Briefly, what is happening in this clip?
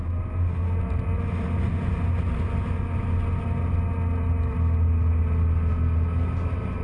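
Off-road vehicle engine running as it drives over sand dunes, its pitch rising and falling with the throttle. A heavy low rumble of wind on the camera microphone runs under it.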